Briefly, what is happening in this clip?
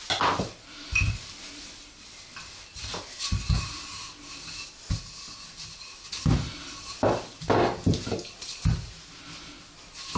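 Irregular knocks and clatters, a dozen or so spread unevenly, as a wooden rolling pin and a knife are handled, rolled and set down on the worktop while working a sheet of puff pastry.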